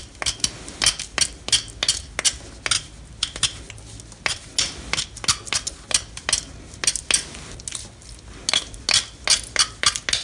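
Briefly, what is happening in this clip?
Small knife cutting and scraping the skin and tendons away from the bone ends of raw chicken drumsticks, a fast run of sharp clicks and tearing snips, as the drumsticks are trimmed into lollipops.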